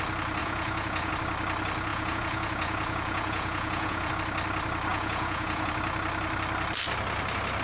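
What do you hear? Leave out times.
Motorcycle engine idling steadily.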